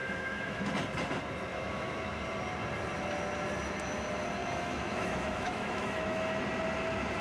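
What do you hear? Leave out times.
Keisei 3700-series electric train heard from inside the car as it accelerates away from a station: the traction motors whine in several tones that rise slowly in pitch, over the steady rumble of wheels on rail.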